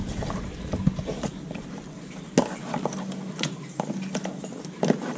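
Raw crappie fillets being handled and turned over in a clear plastic container of lemon juice: scattered soft taps and clicks of fingers and fish against the plastic tub.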